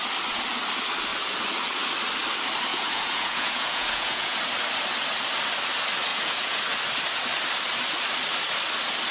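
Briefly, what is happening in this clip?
Waterfall pouring steadily, heard from the foot of the fall: a dense, even rush of falling water.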